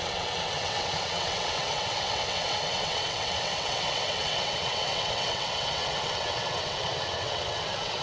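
Dassault Falcon 7X's three Pratt & Whitney Canada PW307A turbofan engines running steadily as the jet taxis, a high steady whine over a broad rush of jet noise.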